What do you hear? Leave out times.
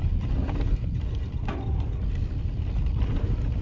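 2018 Intense Carbine 29er mountain bike ridden down a rocky dirt trail, picked up by a GoPro's microphone: steady rumble of wind and tyres with scattered knocks and rattles from the bike over rocks.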